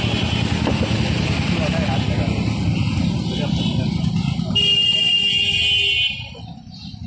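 Background voices over a running motor-vehicle engine, with a held high tone about four and a half seconds in; the noise falls away near the end.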